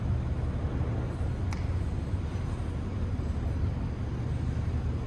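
Steady low rumble of background noise in a garage bay, with a single sharp click about one and a half seconds in.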